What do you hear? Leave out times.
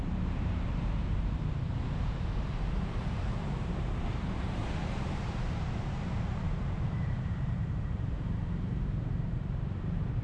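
Steady road traffic on a wet street: cars and motorbikes passing with tyre hiss on the wet surface and a constant low engine rumble, swelling as vehicles go by.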